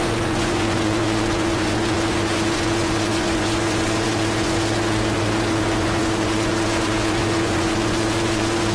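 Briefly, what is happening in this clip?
Hovercraft engine and propeller running hard at cruising speed on a test run after a reduction-gearbox repair: a very loud, steady hum over a dense rushing noise.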